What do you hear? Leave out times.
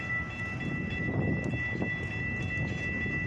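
Freight train cars rolling steadily past, with the low rumble and clatter of steel wheels on the rails. A steady high-pitched tone runs over it.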